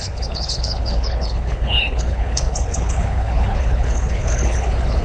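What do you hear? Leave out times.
Several birds chirping, with rapid trills and a few short whistled notes, over a steady low rumble.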